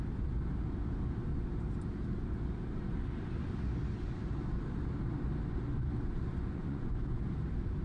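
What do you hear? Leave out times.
Steady low rumble of a car's tyre and engine noise at motorway speed, heard from inside the cabin.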